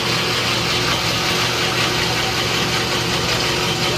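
Dayton horizontal band saw running steadily, its blade cutting through an aluminium extrusion: an even motor hum under the hiss of the cut.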